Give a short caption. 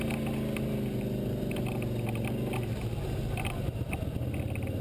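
ATV engine running under load on a rough, rocky trail, its pitch rising and falling with the throttle, with frequent short rattles and clatter from the machine jolting over rocks.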